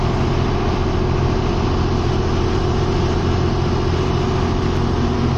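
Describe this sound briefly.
Engine of a 2013-model truck running steadily, a continuous drone with no change in speed.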